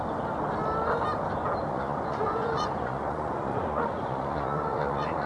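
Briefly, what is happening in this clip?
Waterfowl calling.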